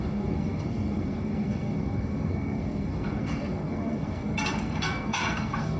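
Steady low hum of airport ramp ambience, with a short burst of clattering about four and a half to five and a half seconds in.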